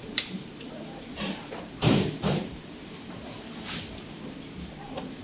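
A large hand-held cutting blade pressed down through a slab of crisp purple rice candy, with a loud two-part crunching thud about one and a half seconds in, a sharp click before it and a few lighter knocks after, over a steady background hum.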